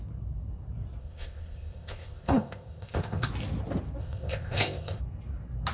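A person climbing onto and handling a parked scooter: scattered knocks and clicks, the sharpest about two and a half seconds in, over a low steady hum. The engine is not yet running.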